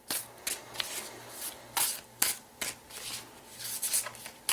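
A Moonchild Tarot deck being shuffled by hand, the cards sliding and slapping together irregularly, with several sharp snaps.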